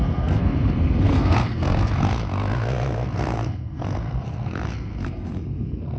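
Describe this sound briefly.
Volkswagen Amarok's V6 turbodiesel engine working under load as the pickup climbs a steep slope, a steady low drone that varies in pitch, with people's voices mixed in.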